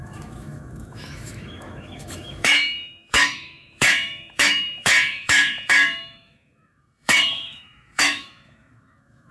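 Dried coconut half-shell knocked repeatedly against a flat metal bar on the ground, to loosen the copra from the shell. Nine sharp knocks, each with a short metallic ring: seven in quick succession at about two a second, then two more spaced out near the end.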